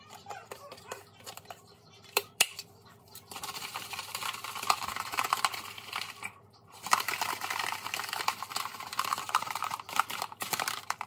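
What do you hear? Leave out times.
Plastic shaker bottle being shaken hard.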